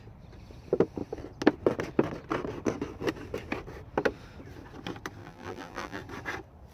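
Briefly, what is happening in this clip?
Knife blade cutting through the thin plastic of a milk carton.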